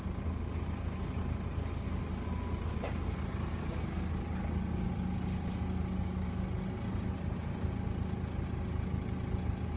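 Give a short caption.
Scania OmniCity double-decker bus's diesel engine, heard from inside the lower deck.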